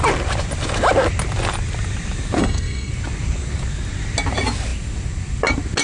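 A lid set onto a black metal pot, giving two sharp clinks about a third of a second apart near the end. Before that come a few soft handling knocks and rustles.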